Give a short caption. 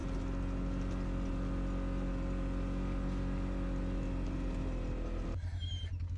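Side-by-side utility vehicle's engine running steadily.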